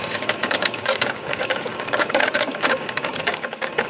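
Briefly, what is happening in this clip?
Irregular small clicks and taps of hands working wire spade connectors and small metal thermostat parts on an RV water heater.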